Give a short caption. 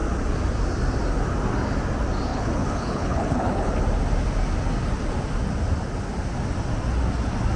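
Road traffic.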